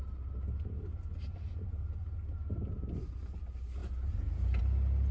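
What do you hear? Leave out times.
The 1992 GMC Sonoma pickup heard from inside the cab while driving: its 4.3-litre V6 and the road noise make a steady low rumble.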